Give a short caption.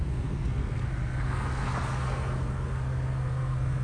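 Freeway road noise heard from inside a moving car's cabin: a steady low engine and tyre drone under a rushing hiss.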